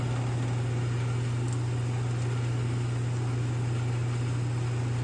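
Steady low hum with an even whirring hiss above it, from a powered refrigeration unit's machinery running. It holds one level throughout.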